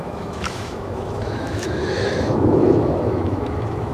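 Wind buffeting the microphone, a steady rumbling noise that swells in a gust in the second half.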